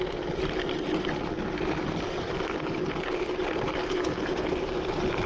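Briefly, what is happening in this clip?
Mountain bike rolling along a dirt and gravel trail: steady tyre noise on loose dirt with a low steady hum and many small clicks and rattles.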